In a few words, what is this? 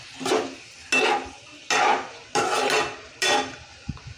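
spatula stirring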